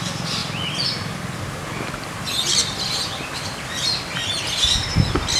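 Birds chirping outdoors, short calls scattered through the whole stretch over a faint background.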